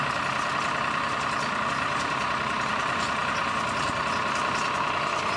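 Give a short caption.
Tractor-drawn paddy straw baler running steadily, engine and baling machinery together.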